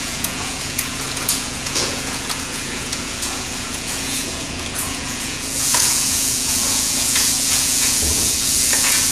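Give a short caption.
Scattered clicks and knocks from the sheet-metal electrical control box of a Mitsubishi Electric split air-conditioner indoor unit being handled, with its wiring shifting. A steady low hum and hiss run underneath.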